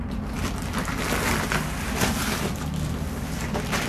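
Clear plastic protective sleeve crinkling and rustling in irregular bursts as it is slid off a rolled diamond-painting canvas.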